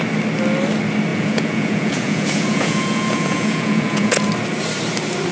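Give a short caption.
Automatic car wash heard from inside the car: a steady low rumble of water and foam spraying while the wash's cloth strips and brushes work over the body.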